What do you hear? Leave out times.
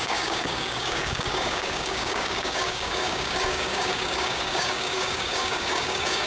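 Scratch-built radio-controlled model car's small electric motor and gear train running with a gritty, rasping grind over a steady hum.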